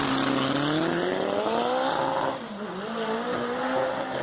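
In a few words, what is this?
race car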